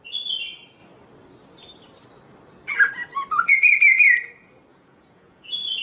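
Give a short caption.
Chestnut-capped babbler (kaso-kaso) singing.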